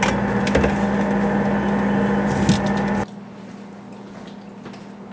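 A steady electrical hum with a few sharp clicks and crackles, which cuts off abruptly about three seconds in and leaves faint room tone.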